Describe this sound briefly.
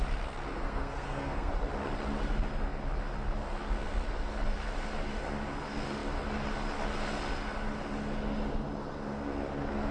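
Lancair Evolution's Pratt & Whitney PT6A turboprop idling on the ground with the propeller turning: a steady, even drone with a constant hum.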